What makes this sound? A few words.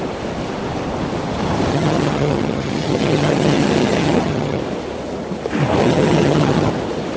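ocean waves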